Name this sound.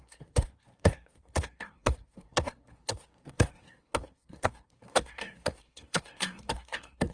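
hand tool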